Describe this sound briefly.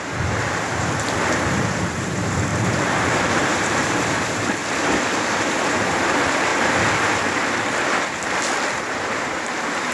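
Heavy rain pouring down in a thunderstorm: a loud, dense hiss that swells and eases.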